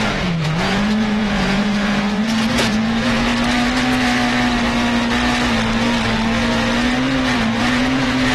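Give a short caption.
Rally car engine run hard at high revs, heard from inside the cabin.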